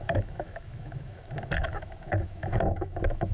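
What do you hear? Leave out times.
Underwater sound picked up by a camera in a waterproof housing while a spearfisher swims with a speargun: a muffled rushing of moving water, broken by many sharp clicks and knocks.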